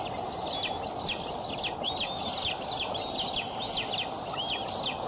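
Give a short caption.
Bald eagles calling at the nest: first a fast run of short, high chirps.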